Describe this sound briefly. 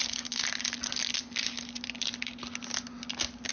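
Foil-wrapped baseball card pack being torn open by hand.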